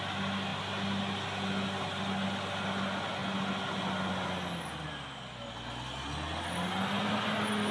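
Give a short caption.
Caterpillar D6R XL bulldozer's diesel engine running steadily under work.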